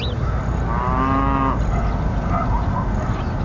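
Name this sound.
cow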